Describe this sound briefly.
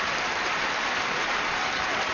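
Large theatre audience applauding steadily, a dense, even sound of many hands clapping that holds at the same level throughout.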